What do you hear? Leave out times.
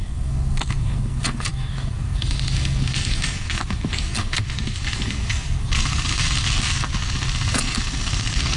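Airsoft gunfire.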